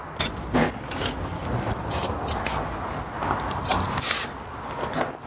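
Irregular clicks, taps and clatter of hand tools and plastic body panels while a Vespa GTS's handlebar covers are unscrewed and taken off.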